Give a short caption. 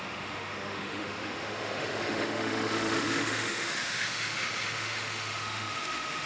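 HO scale model train running along the layout.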